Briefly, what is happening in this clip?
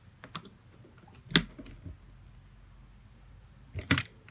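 Irregular sharp metallic clicks and taps of a hex driver working the barrel tensioner screws on an air rifle's action as they are tightened in half turns, back and forth. There are about ten clicks, a few coming in quick pairs.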